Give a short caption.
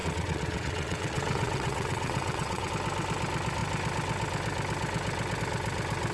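Farm tractor's diesel engine running steadily as the tractor is driven, with a rapid, even firing beat and a low hum.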